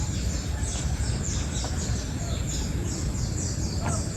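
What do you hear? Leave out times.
Evening outdoor ambience: small birds chirping in runs of rapid, high, short notes.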